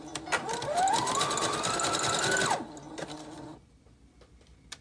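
Brother electric sewing machine zigzag-stitching doubled hair wefts. The motor whine rises in pitch as it speeds up under a rapid needle clatter, then stops about three seconds in.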